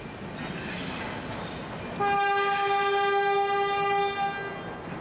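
Diesel shunting locomotive sounding its horn: one steady single-note blast lasting about two and a half seconds, starting about two seconds in, over the running noise of a train on the rails.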